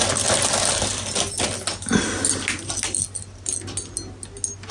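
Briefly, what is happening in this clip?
Wrapping rustling, with light clinks and clicks as a piece of uranium glass jewelry is unwrapped and handled.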